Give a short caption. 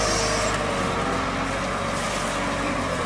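Large Volvo wheel loader's diesel engine running steadily under load as the loader raises and tips its bucket to dump gravel into a truck trailer.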